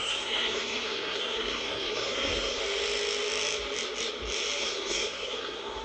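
Monster truck engine running hard in an arena, a steady dense noise, with a few low thumps about two and four seconds in.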